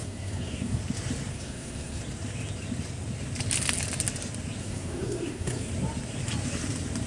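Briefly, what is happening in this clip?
Dry sticks and leaves rustling and crackling as fuel is pushed into the wood fire of a clay mud stove.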